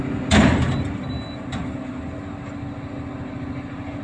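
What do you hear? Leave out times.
Truck cranes' diesel engines running steadily as they hoist a heavy load.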